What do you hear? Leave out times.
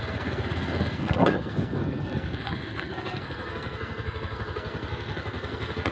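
Motorcycle engine running steadily under way, with road and wind noise.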